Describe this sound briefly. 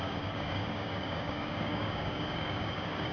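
Yamaha MT-15's 155 cc single-cylinder engine running at road speed, heard onboard under a steady rush of wind and road noise.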